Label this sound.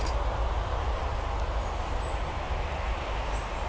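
ambience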